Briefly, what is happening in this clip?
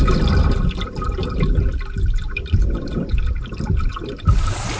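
Muffled underwater noise from a camera submerged in a pool: dense, irregular low rumbling and bubbling from scuba divers breathing and moving nearby.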